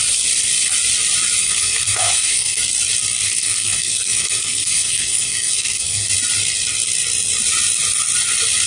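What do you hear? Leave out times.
Stick (shielded metal arc) welding on a 3-inch steel pipe, the arc sizzling steadily, with an occasional faint sharp click.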